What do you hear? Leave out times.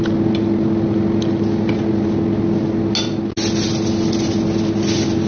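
A metal fork and spoon clinking and scraping against a plate and a glass jar, with eating sounds, over a steady low hum.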